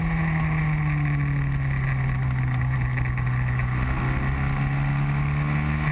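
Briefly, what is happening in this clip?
Racing kart engine at high revs, heard onboard, holding a steady high pitch down a long straight. Later the revs fall and rise again several times as the kart slows for corners and accelerates out.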